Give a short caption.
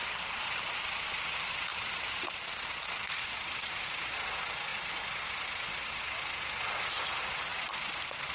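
Large fire of burning freight-train wagons: a steady rushing noise with scattered sharp cracks and pops, and faint voices in the background.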